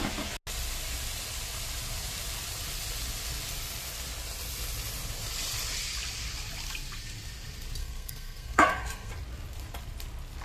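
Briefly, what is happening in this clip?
Spice paste frying in hot oil in an iron kadai, sizzling and swelling louder in several stretches.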